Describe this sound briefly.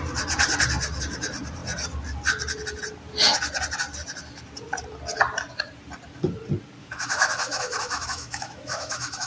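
Paintbrush bristles scratching faintly over thin cardboard as paint is brushed onto a small cardboard box, in stretches of short strokes with brief pauses.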